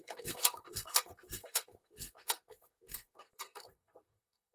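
1-1/2 hp Sandwich Cub hit-and-miss engine turning over on its flywheels. A regular clatter of knocks, about two a second, slows and fades over about five seconds as the engine coasts down. It runs only briefly on starter fluid because it isn't drawing gas, which the owner puts down to a stuck check ball in the gas tank.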